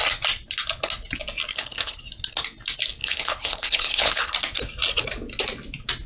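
Foil trading-card pack being torn open and its wrapper crinkled as the cards are slid out and handled: a run of quick crinkles and clicks that stops about six seconds in.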